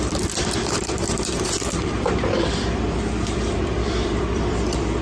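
Foil booster-pack wrapper crinkling and tearing open in quick crackles for about the first two seconds, then quieter rustling as the trading cards are slid out of the pack.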